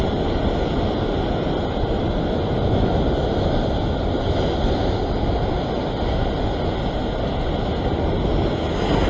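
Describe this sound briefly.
Rough surf breaking and churning in white water, a steady rush, with wind buffeting the microphone.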